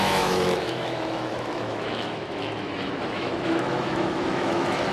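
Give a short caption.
Race truck engines running at speed on an oval track. Trucks pass close by over and over, each swelling loud and sweeping down in pitch as it goes past.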